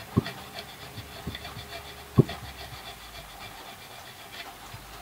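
Knife cutting into a wooden ax handle: faint scraping and ticking, with sharp wooden thuds about half a second and two seconds in, the second the loudest.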